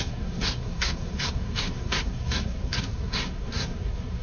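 Hand salt grinder being twisted over a pan, about ten short rasping grinds at roughly two and a half a second, stopping near the end.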